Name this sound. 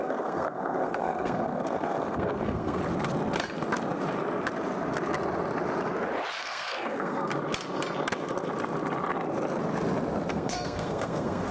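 skateboard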